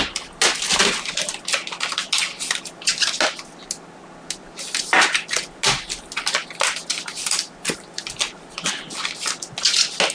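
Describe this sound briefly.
Trading-card pack wrappers being torn and crinkled and cards being handled: a long string of short crackles and clicks.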